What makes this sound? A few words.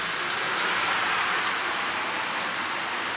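road traffic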